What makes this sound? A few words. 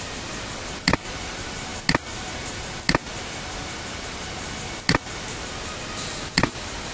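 computer mouse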